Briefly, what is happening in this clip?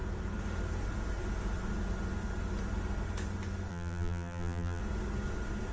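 Bus engine and drivetrain running steadily while the bus drives, heard from inside: a low rumble with a thin steady high whine, the engine note rising now and then.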